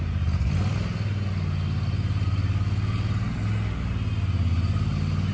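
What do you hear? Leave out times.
Bandit ZT1844 stump grinder's engine running steadily at high throttle while the machine is worked across the stump area.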